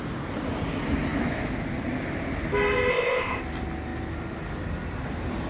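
Road traffic rumbling steadily, with a vehicle horn tooting once, for under a second, about three seconds in.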